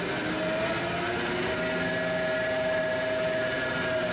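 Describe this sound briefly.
Okamoto Grind-X PRG6DXNC horizontal-spindle CNC rotary surface grinder running.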